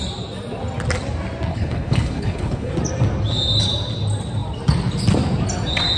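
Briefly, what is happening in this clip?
A volleyball rally on an indoor hardwood court. Sharp ball contacts ring out in the large hall, a few times across the stretch, with short high squeaks from shoes on the floor.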